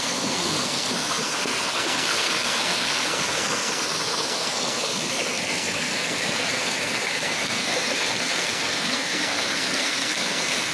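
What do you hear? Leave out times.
Small rocky mountain stream splashing and trickling down a little cascade between boulders, a steady rush of water.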